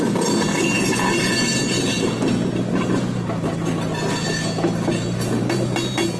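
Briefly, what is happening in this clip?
Loaded railroad car rolling slowly on the rails, with irregular clanking and clicking from its wheels and couplings. Under it runs the steady drone of the Can-Am Commander side-by-side's engine, which is towing it under heavy load.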